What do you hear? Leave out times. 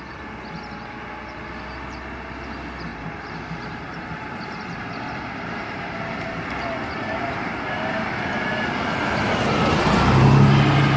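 Garbage truck working a pickup: its diesel engine revs up and down to drive the hydraulics.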